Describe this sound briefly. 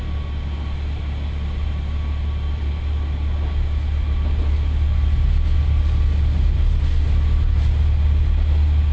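Onboard sound of a KiHa 40-8000 diesel railcar under way on an uphill grade: its Komatsu SA6D125HE-1 diesel engine (330 PS) driving through a TACN-22-1600 hydraulic transmission, a deep steady drone.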